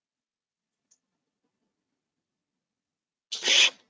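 Silence, then near the end a single short, loud rustle and bump of the webcam and its microphone being handled and moved.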